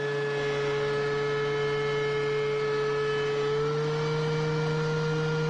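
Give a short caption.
DeWALT DW735X benchtop thickness planer running on its low feed speed, its motor whining steadily while it takes a 1/16-inch pass off a board.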